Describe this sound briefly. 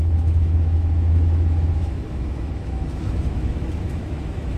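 Car driving on a slushy, snow-covered road, heard from inside the cabin.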